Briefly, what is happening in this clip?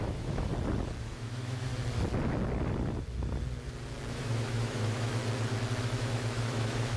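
Yuneec Q500 quadcopter's propellers and motors humming steadily, heard from the camera on the drone itself, over a rush of wind noise.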